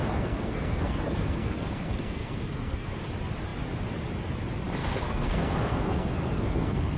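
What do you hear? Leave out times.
Thunderstorm.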